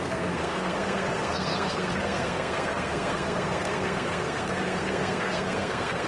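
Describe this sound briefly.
Steady rushing noise like running water, with a faint low hum and scattered light ticks underneath.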